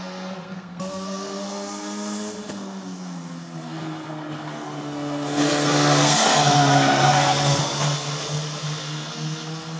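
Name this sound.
race car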